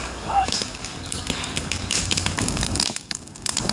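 Kindling fire crackling in a metal fire ring: split wood catching, with sharp, irregular pops and snaps and a short lull about three seconds in.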